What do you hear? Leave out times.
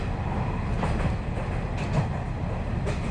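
KiHa 40-series diesel railcar heard from inside the car, running at speed: a steady rumble of wheels on rail with scattered clicks over the rail joints.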